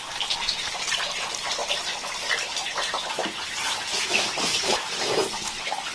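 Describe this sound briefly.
Wet spice masala being ground by hand on a traditional stone grinding slab with a stone roller, with irregular wet scraping and squishing strokes.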